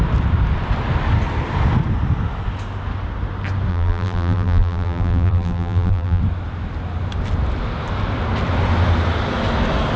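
Road traffic: a steady low rumble of vehicle engines and tyres, swelling and easing a little.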